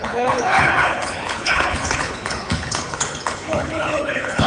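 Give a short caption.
A basketball being dribbled and bouncing on a gymnasium's hardwood floor during play, with players' voices calling out across the court.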